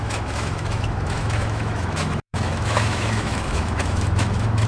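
Aluminium foil crinkling and rustling with small clicks and scrapes as rib racks are laid in and handled, over a steady low hum that grows louder near the end. The sound cuts out completely for a moment about halfway through.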